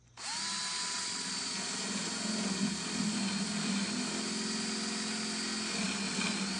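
Milwaukee cordless drill boring a hole into the wooden side board of a beehive. It starts suddenly about half a second in, runs steadily for nearly seven seconds, then stops.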